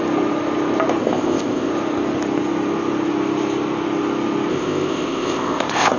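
A steady low mechanical hum over a constant hiss, with a few short light clicks near the end.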